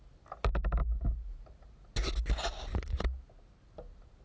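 Rubbing and buffeting noise on the action camera's microphone: two bursts of deep rumble and crackle, about half a second in and about two seconds in, with faint ticks between them.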